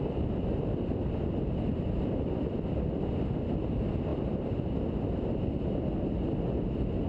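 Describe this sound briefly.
Steady noise of a car under way, heard from on board: engine and tyre rumble at an even pace, with no clear revving.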